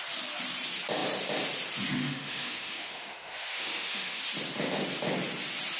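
Cloth wiping chalk off a chalkboard: a series of faint rubbing strokes.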